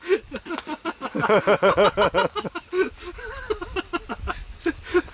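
Hearty laughter: a rapid string of short voiced pulses, loud in two bouts, easing to softer chuckling in the second half.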